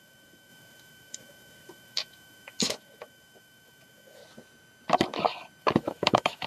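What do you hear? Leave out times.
Handling noise: a few isolated sharp clicks and taps.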